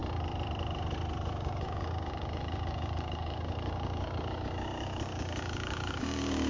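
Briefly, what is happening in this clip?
Beta enduro motorcycle engine revving in repeated bursts under load on a steep rocky climb, its pitch rising and falling over and over.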